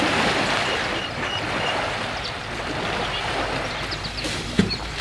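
Water sloshing and splashing as a herd of African bush elephants wade and bathe in a waterhole, with a few faint high chirps and a single sharp knock about five seconds in.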